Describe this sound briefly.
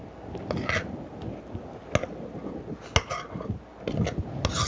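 A spoon scraping and knocking against a mixing bowl and a metal loaf pan as thick bread batter is scooped into the pan.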